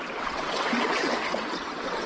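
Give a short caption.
Small sea waves lapping and gurgling against shoreline rocks: a steady wash of water with little irregular splashes.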